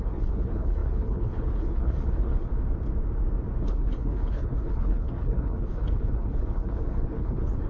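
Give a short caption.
A car driving: steady road and engine noise, mostly a low rumble with a faint steady hum running through it.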